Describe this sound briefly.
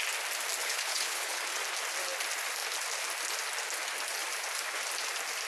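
Steady rain falling: a dense, even hiss with many fine drop ticks.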